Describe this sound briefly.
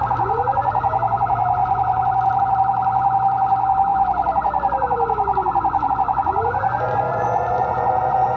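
Fire engine sirens sounding together on an emergency response: a fast-warbling siren over a steady tone.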